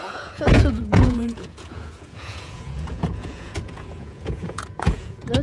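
Two loud thumps about half a second in, over a low steady rumble inside a car, with brief bits of a child's voice and a few small knocks later on.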